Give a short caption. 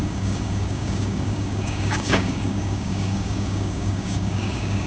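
A steady low hum.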